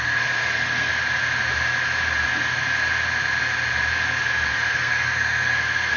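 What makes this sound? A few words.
milling machine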